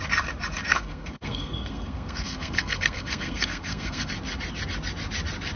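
Sandpaper rubbed by hand over the gasket face of a Bajaj Pulsar NS200 crankcase half, in quick back-and-forth strokes, with a brief lighter stretch about a second in. It is scrubbing off old gasket residue stuck to the mating surface.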